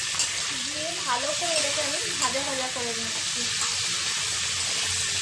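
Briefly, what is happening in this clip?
Drumstick and potato pieces sizzling steadily as they fry in oil in a kadai.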